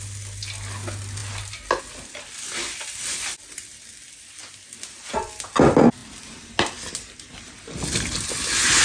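Cooked basmati rice tipped from a glass bowl into a large aluminium pot and stirred with a spoon: soft rustling of the grains, a few sharp knocks against the pot about five and a half seconds in, and a steady hissing rustle that builds near the end.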